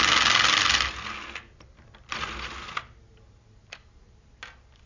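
Impact gun hammering as it loosens the clamp bolts on a metal diaphragm pump's discharge manifold: a loud burst of about a second that winds down, then a second, shorter burst a little over two seconds in, followed by a few light clicks.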